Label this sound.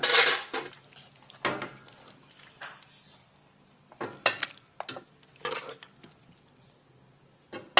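ladle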